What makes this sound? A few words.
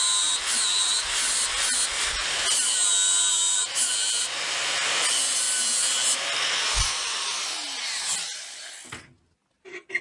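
angle grinder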